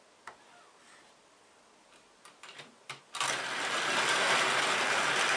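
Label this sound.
model train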